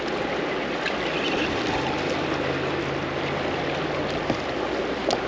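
Steady rush of river water flowing over shallow riffles, with a short sharp click about five seconds in.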